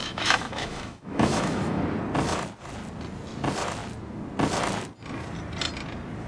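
A series of short scraping, rustling noises, about one a second, over a faint steady background.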